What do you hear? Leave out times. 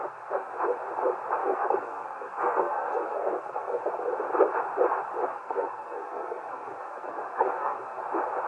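Fetal heartbeat through the speaker of a Hi-bebe (Bistos) handheld ultrasound fetal Doppler: a fast, rhythmic whooshing pulse at about 157 beats a minute, the heart of a fetus at 10 weeks 6 days.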